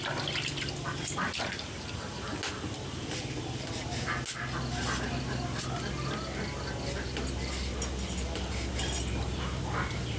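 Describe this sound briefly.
A kitchen knife peeling and trimming cucumbers over a plastic basin of water: irregular sharp clicks and scrapes of the blade, with water splashing and dripping as the vegetables are handled.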